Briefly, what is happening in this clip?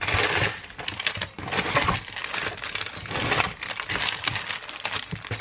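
Plastic food packets crinkling and rustling as they are handled.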